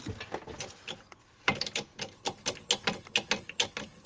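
Hand ratchet wrench clicking in quick runs of strokes, about five clicks a second, with a short pause a little over a second in.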